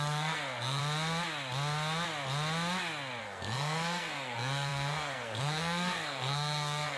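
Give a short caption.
Two-stroke Zenoah-clone chainsaw running at high revs while cutting wood.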